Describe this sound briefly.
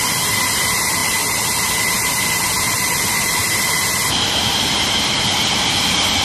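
Jet engines of a parked F-15E Strike Eagle running on the flight line: a loud, steady, high-pitched turbine whine.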